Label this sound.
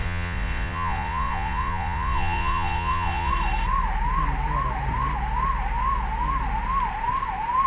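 siren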